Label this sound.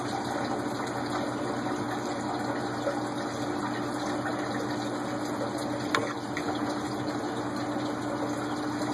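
water pump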